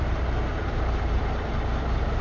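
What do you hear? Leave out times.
MAN F2000 35.400 truck's diesel engine running steadily at idle.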